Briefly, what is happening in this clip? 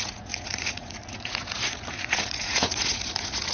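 Plastic shrink-wrap on a DVD case being handled, torn and crinkled.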